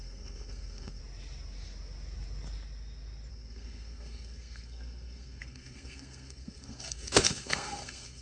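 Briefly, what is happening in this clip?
Footsteps and rustling through forest leaf litter and undergrowth in irregular bursts.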